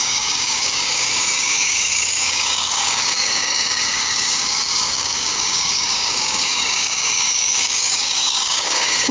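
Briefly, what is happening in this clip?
Small electric motor and plastic gears of a toy radio-controlled truck whirring steadily as it drives in reverse, the pitch drifting up and down a little as it speeds and slows.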